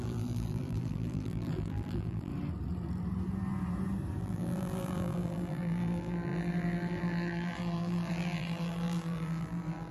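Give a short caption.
Engines of several stock cars circling a short oval track, passing close by, their pitch rising and falling as they accelerate and ease off through the turns.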